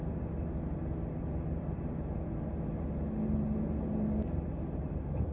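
Parked car's engine idling, a steady low rumble heard from inside the cabin.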